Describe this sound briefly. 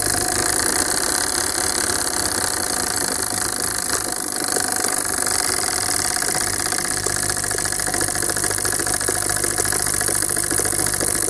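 Ultrasonic cleaning bath running with a steady buzzing hum and a strong high hiss, cleaning a stuck Bosch common-rail fuel metering solenoid valve that is submerged in it.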